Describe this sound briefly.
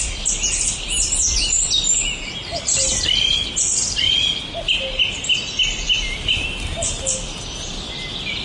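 Songbirds chirping and calling over a faint outdoor hiss.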